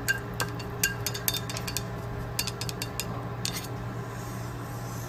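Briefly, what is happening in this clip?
Light clicks and clinks of a wooden spatula tapping and scraping against a ceramic bowl as tomato sauce is scraped onto a plate of spaghetti.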